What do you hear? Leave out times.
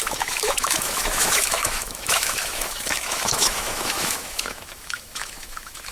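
Water splashing and dripping from a landing net with a rubberized bag as it is scooped out of shallow lake water with a small grayling in it, a steady run of short splashes and clicks.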